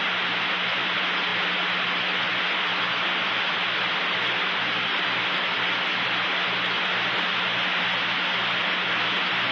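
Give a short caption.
Steady hiss of an open radio communications channel between transmissions, band-limited like a radio link, with a steady low hum underneath.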